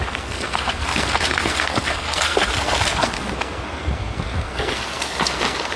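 Shallow river water rushing and splashing over rocks, a dense noise full of small splashes.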